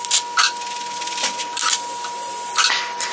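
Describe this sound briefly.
TIG welding arc running.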